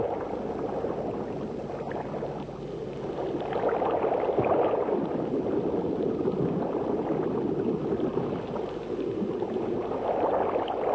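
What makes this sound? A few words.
underwater bubbles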